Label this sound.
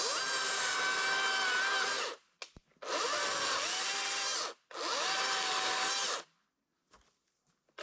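chainsaw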